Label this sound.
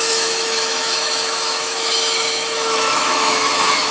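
circular saw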